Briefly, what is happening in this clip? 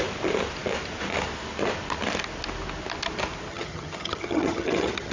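A person chewing something crunchy close to the microphone.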